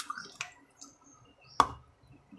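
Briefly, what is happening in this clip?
Close-up eating sounds.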